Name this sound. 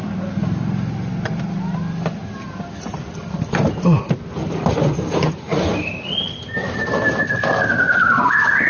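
bird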